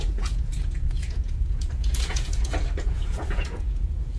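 Soft rustles of paper as a large book is opened and its pages are handled, a few short rustles around the middle, over a steady low hum.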